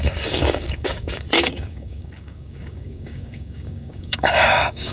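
Close-up eating sounds of raw shellfish being sucked from its half shell: a wet slurp in the first second, then two sharp clicks, the second the loudest sound, about one and a half seconds in. After that comes quiet chewing, and a short noisy burst near the end.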